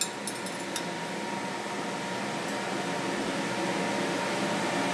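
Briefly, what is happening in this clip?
TIG welder's cooling fans running steadily after the arc stops.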